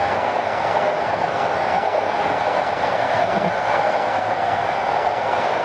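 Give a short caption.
Passenger train running steadily at speed, heard from on board: a constant noise of wheels rolling on the rails, even and unbroken, with no distinct rail-joint clicks.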